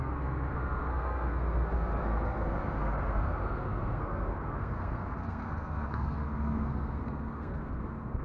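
Steady rumble of road traffic, with a faint engine hum rising out of it about six and a half seconds in.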